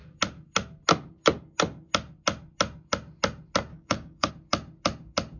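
Hammer driving nails into a wooden door frame: a steady run of sharp strikes, about three a second.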